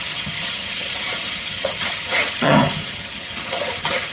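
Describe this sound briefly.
Zucchini sizzling in a hot frying pan, a steady hiss.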